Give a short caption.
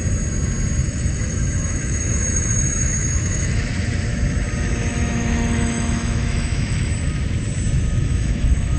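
Motors of a radio-controlled Magnus-effect twin rotorcraft in flight, a high thin whine that shifts pitch now and then.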